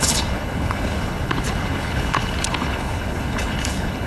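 Tennis ball and footwork on a hard court: a few short, faint taps and one sharp pop about two and a half seconds in, over a steady low hiss.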